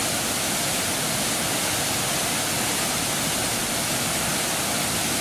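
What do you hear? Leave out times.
Sezibwa Falls, a waterfall with brown floodwater pouring over rocks, rushing steadily as one even wash of water noise.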